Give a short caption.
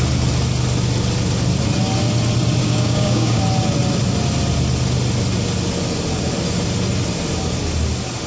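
Mercedes-Benz Citaro Facelift G articulated bus's diesel engine heard from inside the passenger cabin.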